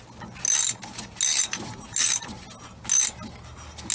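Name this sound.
ratchet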